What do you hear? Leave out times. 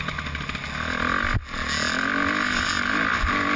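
Dirt bike engine heard from on board, revving up and down as the rider works the throttle over a rough trail and hill climb, with many sharp knocks from the bumps.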